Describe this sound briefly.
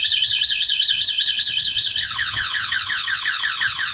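NB Power e-bike kit's anti-theft alarm going off after the armed bike is moved, cycling through its siren patterns.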